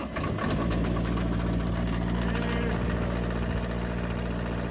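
Diesel engine of a pressure-washer rig, preheated with its glow plugs, finishing cranking on the starter and catching less than a second in, then settling into a steady, even run.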